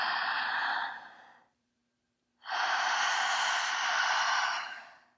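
A woman's strong breaths through the mouth, paced for breathwork: an inhale trailing off about one and a half seconds in, then after a short pause a long, even exhale of about two and a half seconds.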